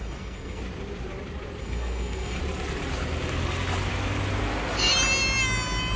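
Tabby cat meowing: one long, drawn-out meow of about two seconds, starting about five seconds in, over a low background rumble.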